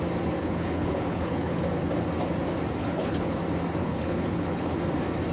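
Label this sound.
background noise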